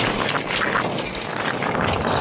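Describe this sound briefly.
Vintage electric tram running on street rails, heard from its open front platform: a steady rumble of wheels on track and running gear.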